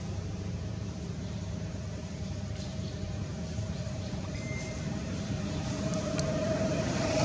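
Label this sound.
vehicle engine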